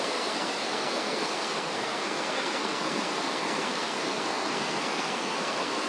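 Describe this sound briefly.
The Virgin River's shallow rapids rushing over rocks: a steady, even wash of flowing water.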